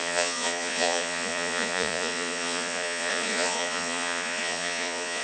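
Electric blender running steadily, puréeing a soft silken-tofu custard mixture.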